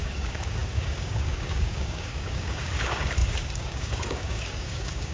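Light rain pattering on a muddy pool, with faint scattered drip ticks over a low wind rumble on the microphone. A brief louder rush of noise comes about three seconds in.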